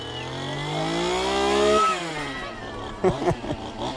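Gasoline chainsaw revved up steadily for about two seconds, then let drop back, followed by a few sharp short sounds and another quick rev near the end.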